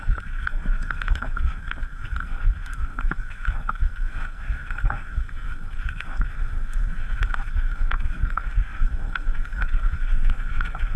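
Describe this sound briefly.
Mountain bike descending a rough enduro trail at race speed: a steady rush of wind on the microphone and tyres on dirt with a low rumble, broken by frequent sharp clicks and rattles from the bike over rough ground.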